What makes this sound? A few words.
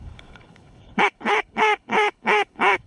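duck quacks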